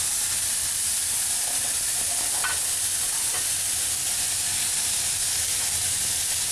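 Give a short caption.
Pork filet mignon medallions sizzling steadily in a hot frying pan, deglazed with the leftover marinade poured over them.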